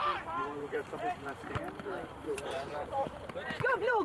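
Overlapping shouts and calls from players and spectators across a soccer field, with a louder shout near the end.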